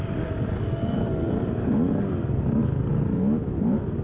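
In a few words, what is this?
dirt bike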